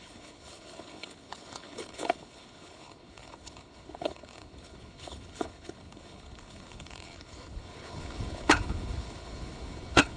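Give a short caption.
Camping gear being handled: scattered light clicks, knocks and rustles.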